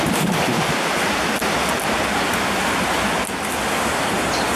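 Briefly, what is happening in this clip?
Dry fireweed (rosebay willowherb) stalk being stripped and pulled apart by hand, with rustling and small crackles and snaps of dry plant fibre.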